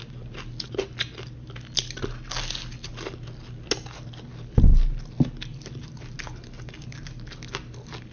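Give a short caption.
Close-miked biting and chewing of a fried samosa.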